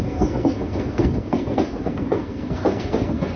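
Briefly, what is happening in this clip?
Indian suburban EMU local train rolling slowly, its wheels clattering over rail joints and crossover points, heard from the open doorway with the express running alongside.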